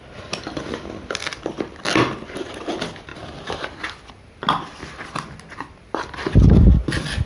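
Utility knife slitting packing tape on a cardboard box and the cardboard flaps being pulled open: crackling tape and scraping cardboard, with sharp clicks about two seconds in and near five seconds. A dull thump near the end is the loudest sound.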